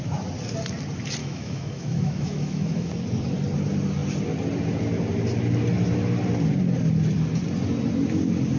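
A motor vehicle's engine running close by, a steady low rumble that grows gradually louder toward the end, with a few faint clicks.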